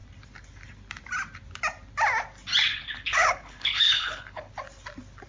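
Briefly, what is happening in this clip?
French bulldog puppies whining and yipping in short high calls, in several bouts, with scattered sharp clicks between them.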